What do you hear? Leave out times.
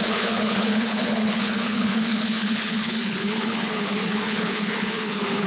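Motocross bike engines buzzing steadily at a near-constant pitch.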